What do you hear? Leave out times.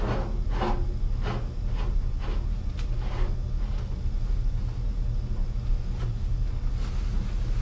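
Metal filter parts being screwed back together by hand.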